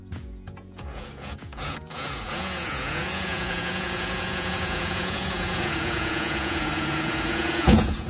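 Electric drill boring a small pilot hole through the sheet-metal boot lid of a Mazda MX-5, the first of a series of ever larger bits. It runs steadily for about six seconds and ends in a loud knock about seven and a half seconds in.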